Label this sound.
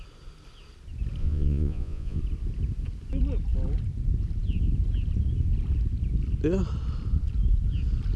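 wind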